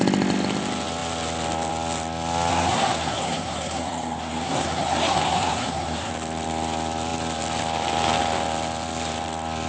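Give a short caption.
Backpack brush cutter's small petrol engine running at high revs while cutting grass.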